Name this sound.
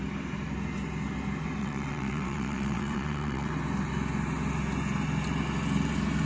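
tractor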